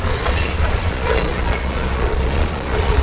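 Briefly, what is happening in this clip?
Cascade and Columbia River Railroad freight train rolling by, its wheels squealing on and off in high, shifting tones over a steady low rumble.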